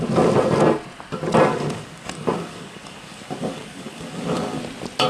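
Water boiling hard in a wok with blocks of instant noodles in it, a bubbling hiss with irregular louder bursts, the sharpest near the end.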